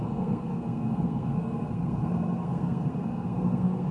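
Motorcycle engine running steadily under road and wind rumble, with no sudden changes.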